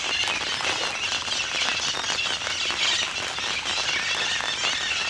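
Steady rain falling on lake water, a dense patter of small drop ticks over an even hiss.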